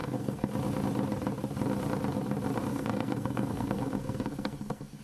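Honda Africa Twin's parallel-twin engine running steadily at idle, turning the drive chain, then stopping near the end.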